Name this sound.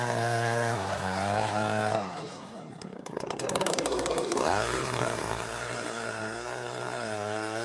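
chainsaw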